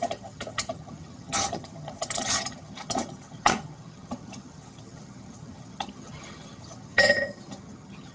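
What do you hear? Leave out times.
Metal clicks and clinks of a socket wrench and loose bolts while parts are unbolted from a Briggs & Stratton lawnmower engine.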